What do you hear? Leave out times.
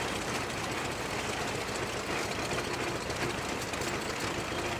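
Case 10-20 tractor's four-cylinder vertical gasoline engine running steadily with a fast, rhythmic beat as the tractor drives.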